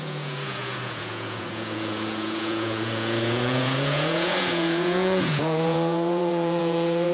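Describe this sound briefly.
Racing hatchback's engine at high revs on a slalom run, its pitch repeatedly climbing and dropping with gear changes and lifts for the cone chicanes.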